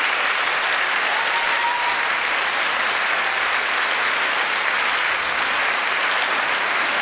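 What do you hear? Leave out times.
Audience applauding steadily: dense, even clapping from a full hall.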